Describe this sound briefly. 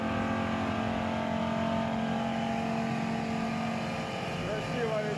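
Off-road 4x4 engines running hard under load, revving up and down, as two vehicles climb through mud coupled together, one towing the other.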